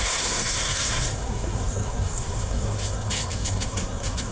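Garden hose spray nozzle spraying water onto perlite in a bucket, a steady hiss that cuts off abruptly about a second in. A few faint clicks follow near the end.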